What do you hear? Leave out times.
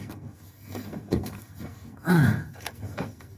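Scattered light clicks and knocks of the clutch master cylinder and its fittings being handled and slid into the slotted hole in the bulkhead.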